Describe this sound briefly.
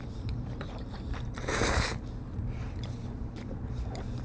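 Close-miked eating of spicy pork bone stew with instant ramyun noodles: wet chewing and small mouth clicks.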